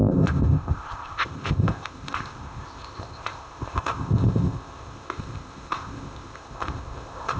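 Tennis balls struck by rackets and bouncing on a hard court during a rally: a string of sharp pops and thuds, the loudest about five and a half seconds in. A low rumble comes and goes between them.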